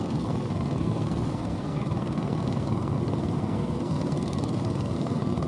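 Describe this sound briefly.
Steady drone of an outrigger fishing boat's engine driving it through rough, breaking surf, blended with the rush of the waves.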